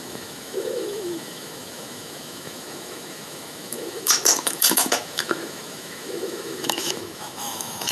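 Wood pigeon cooing: a few soft, low coos about half a second in, again past the middle and near the end. Between them comes a cluster of sharp clicks and knocks about halfway through, and another single click near the end, louder than the coos.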